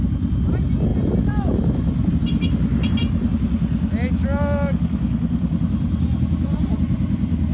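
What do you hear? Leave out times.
Motorcycle engines idling steadily.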